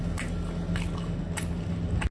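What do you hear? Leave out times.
Close-miked chewing of spicy canned pork intestine, with small wet clicks over a steady low hum.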